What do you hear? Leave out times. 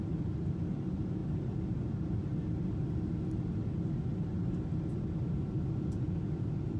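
Cabin noise on board a Boeing 777-200ER in the climb: a steady, deep rush of jet engines and airflow, with a faint even hum riding on top.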